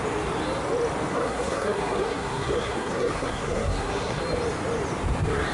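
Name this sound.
pigeon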